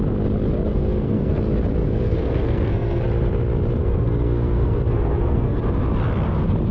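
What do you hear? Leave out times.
Motorcycle engine running at a steady pace while riding, under heavy wind noise on the microphone.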